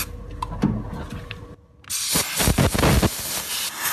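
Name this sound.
air blow gun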